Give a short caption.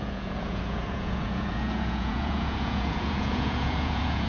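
Diesel engine of a MAN TGA 40.400 6x4 truck tractor, a six-cylinder, running steadily as the truck drives around, its pitch slowly rising and falling with speed.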